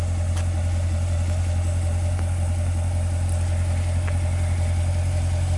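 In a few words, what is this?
car engine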